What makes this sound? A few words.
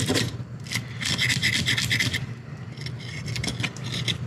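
fish scaler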